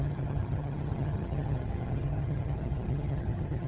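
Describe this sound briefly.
Van engine and road noise heard from inside the cabin while driving: a steady low rumble.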